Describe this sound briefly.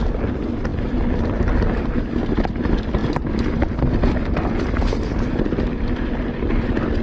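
Mountain bike riding along a dirt singletrack trail: tyres rolling over dirt and roots while the bike rattles and knocks over bumps, with many short sharp clicks throughout.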